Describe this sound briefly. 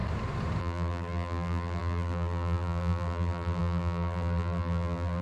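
New Holland TC57 combine harvester running, a loud steady machine drone with a steady high tone held over it.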